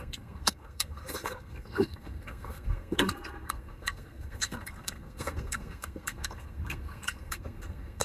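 Close-up chewing of crispy fried pork: irregular sharp crunches and mouth clicks, several a second, over a faint low hum.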